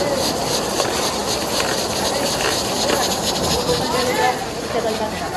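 Commercial kitchen noise: a steady hiss of burners and steam, with a ladle stirring in a pressure-cooker pot and voices in the background.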